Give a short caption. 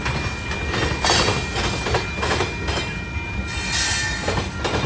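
Freight train cars rolling by.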